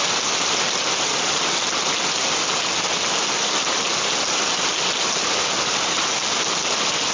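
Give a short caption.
Steady, even rain with fine drops pattering on a surface.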